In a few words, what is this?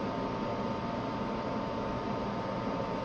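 room tone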